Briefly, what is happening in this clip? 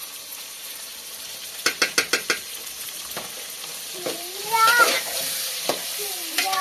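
Meat sizzling in a metal pot on a gas burner while it is stirred with a metal spoon and ladle.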